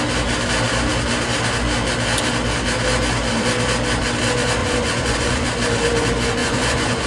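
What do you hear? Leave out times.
Steady low mechanical hum of an engine or machine.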